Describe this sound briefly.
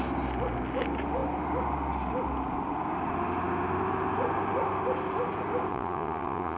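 Mitsubishi Pajero 4x4's engine running as it pushes through deep snow, a steady drone whose pitch wavers up and down.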